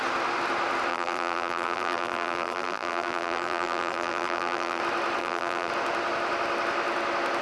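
Crane truck's engine and hydraulic drive running with a steady hum while its hook is handled, broken only by three momentary dropouts.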